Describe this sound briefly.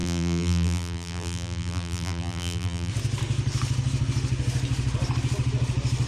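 Small motorcycle engines in street traffic.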